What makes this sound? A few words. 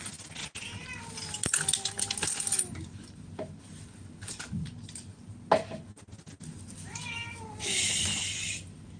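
pet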